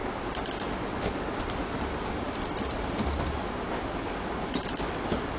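Computer keyboard keys being typed in short bursts: a quick cluster of keystrokes about half a second in, another near the end, and scattered single key clicks between, over a faint steady hiss.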